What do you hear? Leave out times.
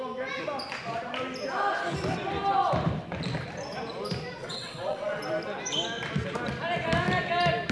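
Basketball bouncing on a wooden sports-hall floor during live play, with sharp irregular thuds among indistinct shouting and talk from players and spectators, all echoing in the large hall.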